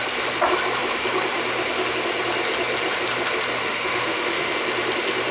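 Miniature 3D printer, a half-scale Printrbot Simple, running a print: its small stepper motors whir and hum steadily as the bed and print head move, with a brief chirp about half a second in.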